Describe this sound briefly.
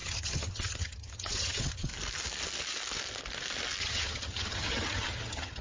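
Plastic wrapper of a Panini Prizm basketball card hanger pack crinkling and tearing as it is opened.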